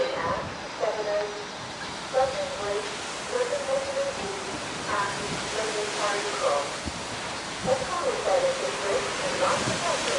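A person talking indistinctly, heard over a steady hiss.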